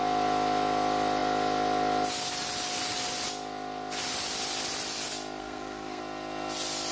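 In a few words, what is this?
spray gun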